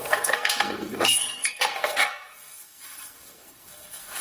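Sheet-metal blower shroud of a 5 hp Briggs & Stratton engine being worked loose and lifted off, clanking and rattling with a brief metallic ring. It goes quieter after about two seconds.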